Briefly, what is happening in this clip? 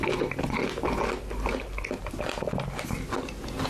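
Close-miked chewing of fresh strawberries with whipped cream: wet, squelching mouth sounds with many small sharp clicks, going on without a break.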